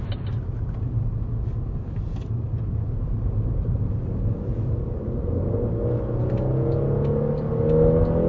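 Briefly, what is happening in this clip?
School bus engine and automatic transmission heard from inside the bus: a steady drone while cruising, with scattered light clicks.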